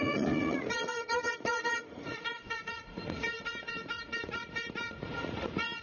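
Plastic New Year's party horn blown in one held blast of about a second, then many short toots of a fixed pitch in quick succession.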